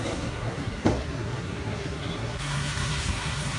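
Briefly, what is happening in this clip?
Steady low hum of kitchen refrigeration or ventilation.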